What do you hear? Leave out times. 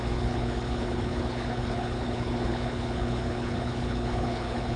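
Steady electrical hum with a constant hiss, unchanging throughout.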